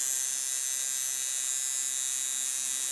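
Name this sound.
tattoo machine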